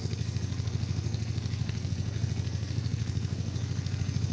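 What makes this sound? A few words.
ATV engine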